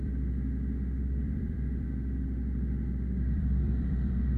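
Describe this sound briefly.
Ursus C-355 tractor's four-cylinder diesel engine, heard from inside the cab, pulling a two-furrow plough through hard ground.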